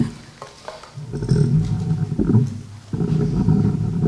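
Microphone handling noise: low rumbles and bumps as a microphone is moved and adjusted on its stand.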